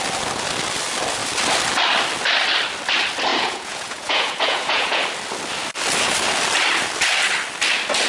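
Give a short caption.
Hammer striking a tapping block held against the edge of a flooring plank, knocking the plank's joint tight against the laid row. The knocks come in quick, irregular runs.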